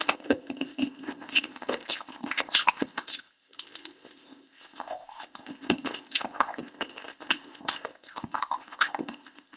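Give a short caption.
A cookie ice cream bar being bitten and chewed: sharp crunches of the chocolate cookies and frozen ice cream, with chewing between them.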